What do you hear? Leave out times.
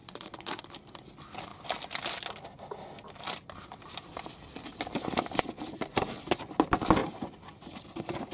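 Clear plastic parts bags crinkling as they are handled and emptied, with light clicking and clattering of small plastic building bricks tipping out onto the table.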